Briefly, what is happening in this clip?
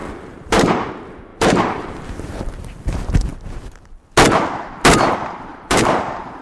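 Shotgun firing in rapid succession in a practical shooting stage: seven loud shots, each with a ringing tail.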